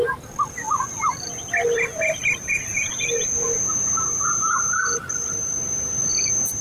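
A small songbird at its nest of chicks giving short chirps and a quick run of half a dozen notes, then a buzzy call about five seconds in. Behind it, a steady high-pitched whine runs most of the way, breaking briefly about five seconds in.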